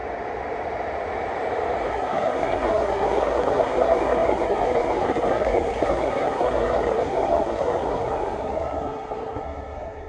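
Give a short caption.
An electric REM light metro train runs past on an elevated track.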